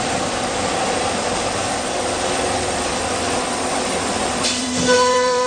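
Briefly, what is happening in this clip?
ATC wood CNC router machining an MDF panel.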